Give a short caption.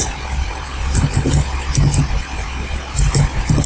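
Computer keyboard keys clicking one at a time at an unhurried, uneven pace as a short terminal command is typed; the clicks are faint.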